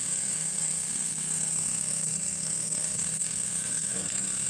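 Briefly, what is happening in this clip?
Small homemade vertical-boiler steam engines, one of them an oscillating-cylinder wobbler, running steadily: a constant high hiss over a low hum.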